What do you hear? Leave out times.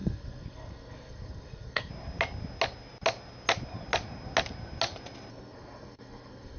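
Knife work on a thin green stick resting on a log.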